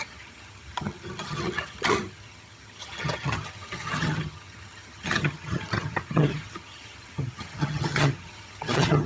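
Finger-jointed OSB boards of a hive box being pulled apart and handled on a workbench: irregular wooden knocks and scraping, the loudest knock near the end.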